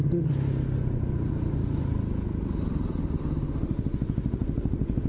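Dirt bike's engine heard from the rider's helmet while riding in traffic: a steady running note, settling into a low, fast, even putter in the second half, with wind noise.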